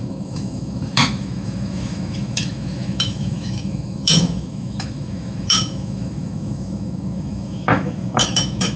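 Scattered clinks and knocks of kitchen utensils and dishes, some with a short ring: a spatula and a ceramic bowl handled over a cake and mixing bowl. The loudest clink comes about five and a half seconds in, with a quick run of three knocks near the end.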